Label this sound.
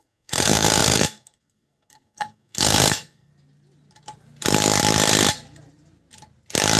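impact wrench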